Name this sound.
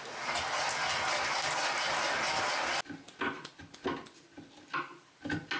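hammer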